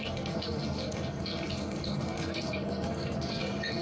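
Water dripping and trickling in small scattered drops as the steaming water is drained off a plate of freshly steamed tofu, over a steady low kitchen hum.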